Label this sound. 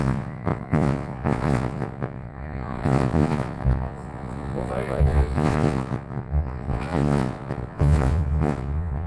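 fireworks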